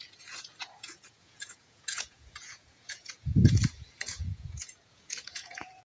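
Footsteps crunching over dry twigs and dead leaves: irregular crisp snaps and crackles, with two heavier thuds about three and a half seconds in.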